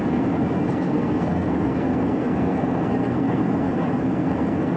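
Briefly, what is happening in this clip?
Steady cabin noise inside an Airbus A320-214 on descent: its CFM56 turbofan engines running and air rushing past the fuselage, a deep, even rushing sound that does not let up.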